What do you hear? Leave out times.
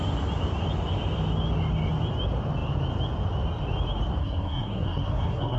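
Electric motors and three-blade propellers of a radio-control B-25 Mitchell model in flight.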